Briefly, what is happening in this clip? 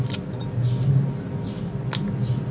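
Small clicks and scrapes of a laptop hard drive in its metal bracket being handled and lifted out of its bay.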